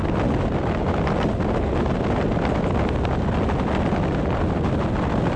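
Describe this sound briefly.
A car driving at a steady pace: constant wind noise on the action camera's microphone over a low road rumble, without change.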